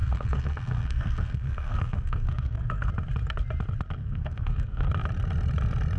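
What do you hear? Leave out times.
1971 Thiokol snowcat's engine running steadily as the machine drives through deep snow, heard from on board as a low, even drone.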